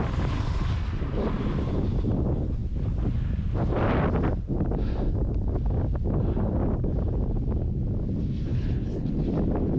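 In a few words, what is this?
wind noise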